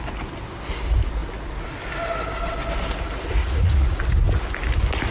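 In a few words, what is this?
footsteps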